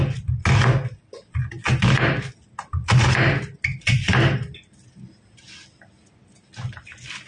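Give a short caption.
Chef's knife slicing an onion on a wooden cutting board.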